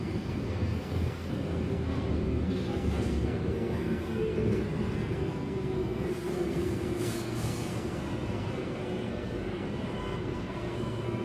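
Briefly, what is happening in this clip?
Alstom Metropolis electric metro train pulling into an underground platform behind screen doors and slowing to a stop.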